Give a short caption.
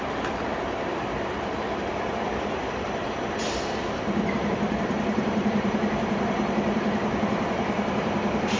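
MBTA MP36PH-3C diesel locomotive approaching.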